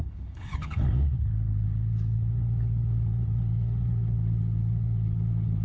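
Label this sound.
motorcycle engine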